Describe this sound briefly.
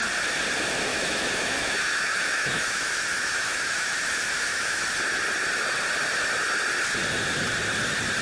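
Loud, steady noise with a strong high band running through it.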